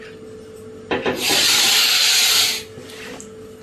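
A man's long, forceful exhalation, a breathy rush lasting under two seconds and starting about a second in, as a held breath is let out during a yoga breathing exercise.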